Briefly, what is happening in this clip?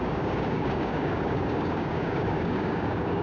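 Container wagons of a freight train rolling past with a steady clatter of wheels on the rails.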